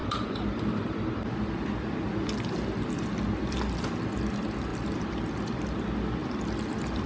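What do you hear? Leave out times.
Thick cream sauce and spaghetti stirred in a metal pot with a wooden spoon: wet squelching and sloshing over a steady background hum.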